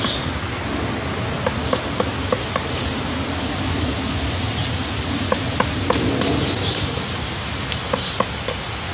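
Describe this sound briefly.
Pileated woodpecker excavating a hole in a decaying tree trunk, its bill striking the wood in quick bursts of several sharp knocks with short pauses between.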